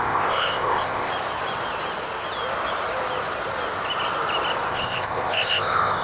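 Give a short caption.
Small birds calling over a steady rushing background noise: scattered runs of quick, high chirps and ticks.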